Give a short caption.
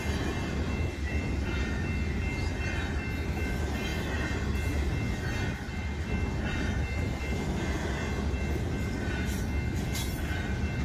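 Double-stack intermodal freight train's container well cars rolling past at close range: a steady, loud rumble of steel wheels on rail with clatter over the joints, plus a faint steady high whine over it.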